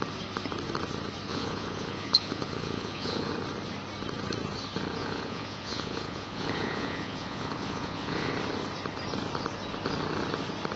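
Domestic cat purring softly and steadily while its chin is scratched. One sharp click sounds about two seconds in.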